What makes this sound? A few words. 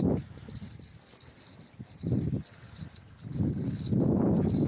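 microphone handling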